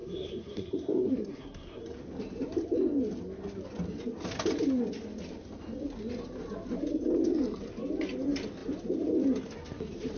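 Several Madrasi pigeons cooing in a small loft, low coos repeating and overlapping one another.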